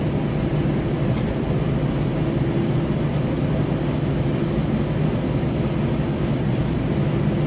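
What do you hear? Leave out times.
Cabin noise inside an Airbus A320 on the ground after landing: its CFM56-5B engines running at idle, a steady hum with a low drone.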